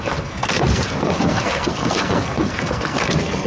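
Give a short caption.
Wind buffeting the microphone over water lapping and slapping against the hull of a Hobie sailing kayak under sail, with frequent irregular splashes.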